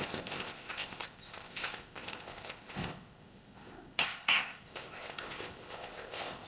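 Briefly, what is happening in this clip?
Handling noise from flat-pack furniture being unpacked: cardboard packaging scraping and rustling, chipboard panels knocking and sliding, and a paper instruction sheet rustling, in a run of short irregular bursts.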